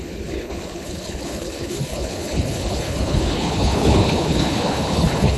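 Končar TMK 2300LT tram passing close by, its wheels rumbling on the rails; the rumble swells about halfway through as the car comes alongside.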